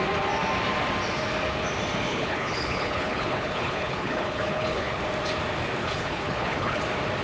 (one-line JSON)
{"title": "Rotterdam Centraal, Stationsplein, Rotterdam, Netherlands - Central Station during pandemic", "date": "2021-02-19 15:00:00", "description": "Recorded on a Friday at 15hrs. Unusually quiet due to the pandemic.", "latitude": "51.92", "longitude": "4.47", "altitude": "1", "timezone": "Europe/Amsterdam"}